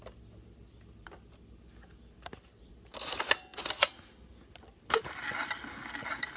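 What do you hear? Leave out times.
GAF Talking View-Master stereo viewer playing the recorded soundtrack of its reel through its small built-in speaker. The sound is tinny and choppy.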